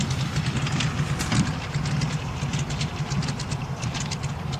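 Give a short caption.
Austro-Daimler inline-six aero engine of an Albatros D.III biplane running steadily at low power, with a fast, even firing beat.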